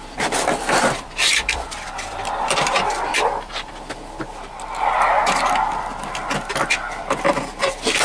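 Small metal tools and parts clicking and tapping on a tabletop while an RC model plane's wheels are removed and a small screwdriver works at the landing-gear wire: scattered sharp clicks at irregular intervals.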